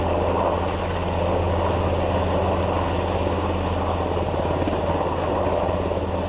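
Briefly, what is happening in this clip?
NH-90 NFH twin-turbine helicopter hovering low and manoeuvring, its rotors and turbines running with a steady, loud beat and whine that does not let up.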